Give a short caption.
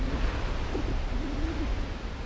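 Wind buffeting the microphone: a steady, loud rush with a heavy low rumble.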